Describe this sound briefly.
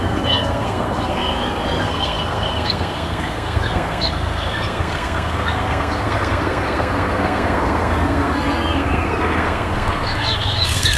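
Birds chirping and calling throughout.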